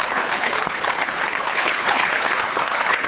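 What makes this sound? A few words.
applause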